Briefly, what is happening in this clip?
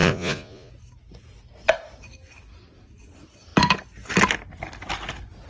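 Wooden toy train track pieces knocking and clattering together as they are handled.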